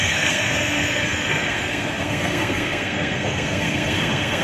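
Empty coal cars of a freight train rolling past at close range: a steady, loud noise of steel wheels running on the rails.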